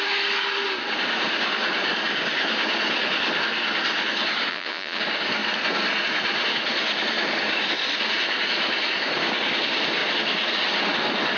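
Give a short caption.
Union Pacific 3985's steam whistle blowing a long chord.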